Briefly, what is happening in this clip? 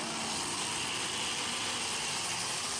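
Engines of several demolition derby cars running and revving together as a loud, steady din.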